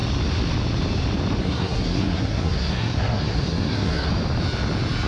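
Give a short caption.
Loud, steady rush of wind buffeting the helmet camera's microphone, with the zipline trolley's pulleys rolling along the steel cable during a fast ride.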